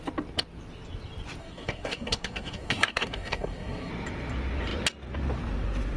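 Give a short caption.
Small petrol engine on a homemade backhoe, pull-started.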